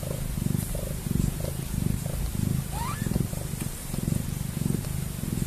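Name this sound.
cat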